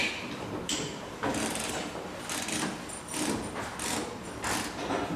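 Ratchet wrench clicking in short repeated strokes, about two a second, as a battery connection is tightened down.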